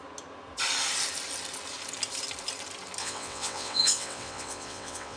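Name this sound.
frying egg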